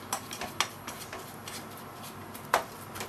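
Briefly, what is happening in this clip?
A spoon scraping and clicking against a pot while crushed digestive biscuits are stirred and folded into melted margarine over the heat.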